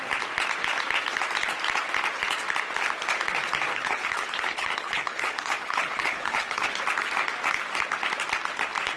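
Theatre audience applauding, a dense steady patter of many hands clapping that cuts off abruptly at the very end.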